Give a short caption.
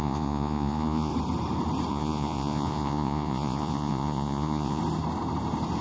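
Maxxi NDR85 Turbo Matic rice combine harvester running steadily as it harvests, a low engine hum with machinery noise.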